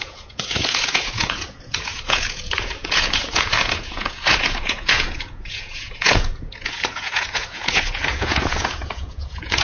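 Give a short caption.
Paper mail envelope being handled and opened by hand: rustling and crinkling paper with many sharp crackles and a few brief pauses.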